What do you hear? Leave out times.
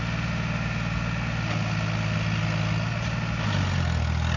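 Diesel tractor engine running hard, its pitch dipping and climbing back several times as it works under load.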